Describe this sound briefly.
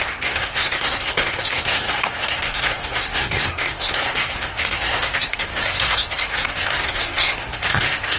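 Tomato-onion masala sizzling and crackling steadily in a hot frying pan as steamed quail eggs are slid into it and moved around with a silicone spatula.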